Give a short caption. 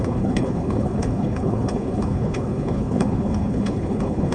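Steady, even ticking over a low steady hum in the cabin of a car standing still in traffic.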